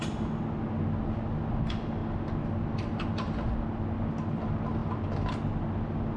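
Plasma cutter cutting through the steel frame rail: a steady loud hiss with a constant low hum under it and scattered sharp clicks.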